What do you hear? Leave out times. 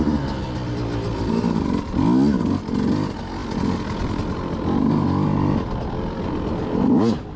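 Beta RR 200 two-stroke enduro motorcycle engine revving up and down again and again as it is ridden over rough trail.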